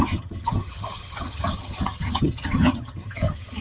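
Tap running into a bathroom sink while a dog laps and slurps at the stream, many short, irregular wet lapping sounds over the steady run of water.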